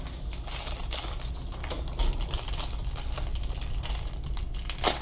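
Clear plastic packaging bag crinkling and crackling as small tools are worked out of it, a dense run of quick little crackles with one louder crackle near the end.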